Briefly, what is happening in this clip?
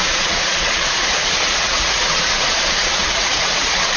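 Steady rushing and splashing of a small waterfall spilling over rocks into a stream pool.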